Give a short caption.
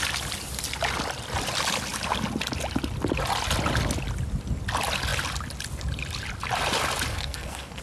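Shallow muddy water sloshing and splashing in irregular bursts as a person gropes through it by hand and wades along it.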